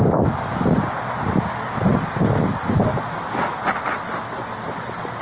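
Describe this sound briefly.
Footsteps of a person walking, picked up on a body camera's microphone along with rustle of clothing and gear.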